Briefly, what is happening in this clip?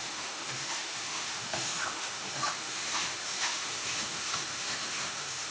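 Thick masala paste of onion, tomato, spices and cashew-raisin paste sizzling steadily in mustard oil in a frying pan as it is fried, while a wooden spatula stirs it with irregular soft scrapes against the pan.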